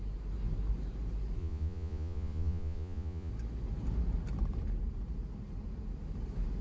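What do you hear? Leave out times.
Car road and engine noise heard from inside the cabin, a low rumble while driving.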